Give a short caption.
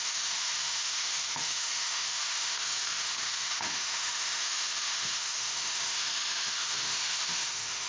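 Mint leaves, dried red chillies, garlic and ginger sizzling in hot oil in a metal kadai while being stirred with a perforated metal spatula: a steady frying hiss with a few light taps of the spatula on the pan.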